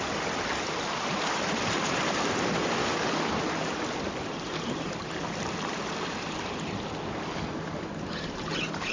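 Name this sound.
waves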